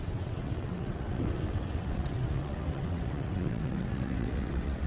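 Street noise in the rain: a steady hiss of rain and wet road with traffic going by, over a low rumble.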